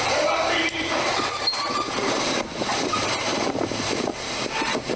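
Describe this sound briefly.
Subway train at a station platform, its rail noise and wheel squeal steady and loud.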